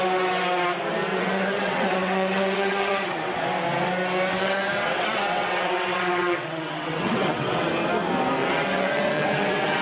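Yamaha RX-King two-stroke single-cylinder racing motorcycles running hard, their pitch climbing and dropping back several times as they change gear.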